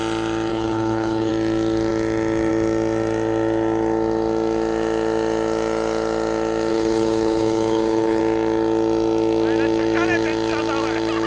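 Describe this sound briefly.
Portable fire pump's engine running at high revs and pumping water through the hoses.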